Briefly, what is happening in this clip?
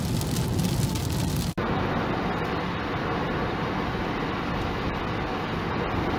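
Steady tyre and road noise from inside a car driving on a wet road in rain, with raindrops pattering on the windshield.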